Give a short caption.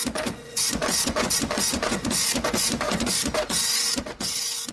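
Desktop printer printing a page.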